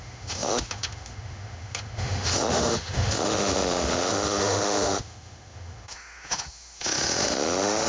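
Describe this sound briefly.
Lego Technic pneumatic engine running on compressed air: a few short starts and clicks.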